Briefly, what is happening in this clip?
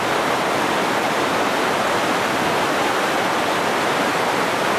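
Steady rush of whitewater rapids, an even roar of churning water.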